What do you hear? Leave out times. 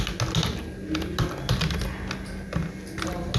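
Computer keyboard being typed on: a run of quick, uneven key clicks.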